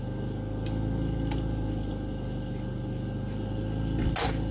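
A length of steel square tubing clanks sharply once as it is set down on the ground near the end, over a steady low machine hum.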